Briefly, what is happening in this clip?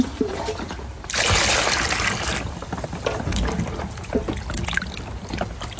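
Water sloshing and splashing in a metal basin as vegetables are washed by hand.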